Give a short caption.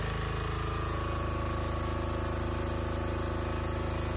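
Power Hub DG6510S 5500 W portable diesel generator's single-cylinder diesel engine running steadily.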